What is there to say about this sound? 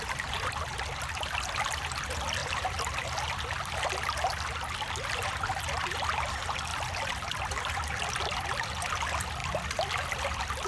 Soundscapes > Nature
r18 babbling brook
Field recording. Babbling brook in North Georgia, United States. Recorded April 7th, 2025, using iPhone 11, version 16.2, and Voice Memos application--no other microphones, mufflers, or modification or edits. Pure nature, pure sound.
babbling, brook, creek, flowing, gurgle, stream, trickle